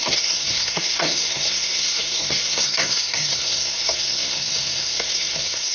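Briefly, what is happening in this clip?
Asparagus sizzling in hot oil in a deep stainless steel pan, stirred with a wooden spoon that knocks against the pan a few times.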